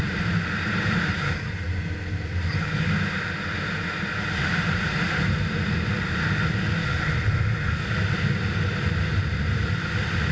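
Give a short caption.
Snowmobile engine running steadily at trail speed, heard from the rider's seat.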